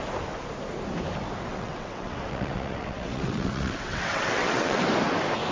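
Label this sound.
ocean waves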